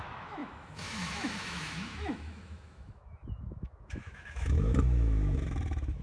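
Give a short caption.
SEAT Leon Cupra 280's 2.0-litre turbo four-cylinder accelerating past with road noise.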